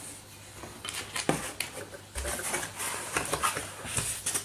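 Handling noise as a Remington 870 shotgun barrel is lifted out of its styrofoam packing in a cardboard box: a run of knocks, scrapes and rustles. The loudest knock comes about one and a half seconds in.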